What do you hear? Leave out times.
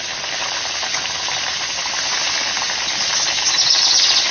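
Hot oil sizzling and bubbling steadily as breaded steelhead trout pieces deep-fry in a camp skillet, with a few light clicks of metal tongs turning the fish.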